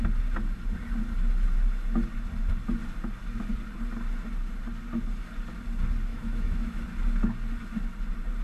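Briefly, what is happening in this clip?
Water rushing along the hull of a Stiletto 27 catamaran sailing at about 9 to 12 knots, over a steady low rumble of wind on the microphone, with scattered light knocks.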